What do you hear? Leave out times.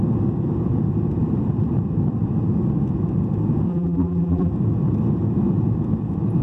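Steady low rumble of cabin noise inside a Boeing 737-800 on final approach, from its CFM56-7B engines and the air rushing over the wing with the flaps extended.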